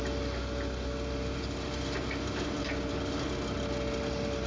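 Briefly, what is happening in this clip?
Kobelco SK160 excavator heard from inside its cab: the diesel engine runs steadily while a hydraulic whine comes and goes as the boom and bucket move. Sharp clanks and knocks sound now and then as the bucket and thumb work the old railroad ties.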